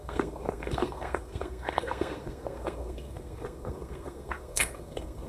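A person chewing and crunching food in repeated moist, crackly bites. A sharp click about four and a half seconds in is followed shortly by a duller one.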